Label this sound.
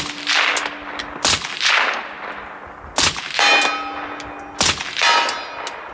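rifle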